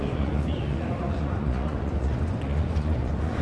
Thames riverside - Skaters and passers-by. In front of, and below the Royal National Theatre.
[Hi-MD-recorder Sony MZ-NH900, Beyerdynamic MCE 82]
14 February 2013, 18:33